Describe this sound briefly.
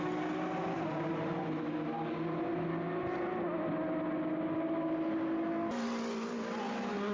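Peugeot 9X8 hypercar's twin-turbo V6 racing hard, its pitch climbing again and again through upshifts.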